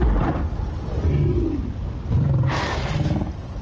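Giant movie-monster ape growling in a deep, continuous rumble, breaking into a harsher, louder snarl about three seconds in.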